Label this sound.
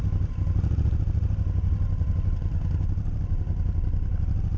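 motorcycle engine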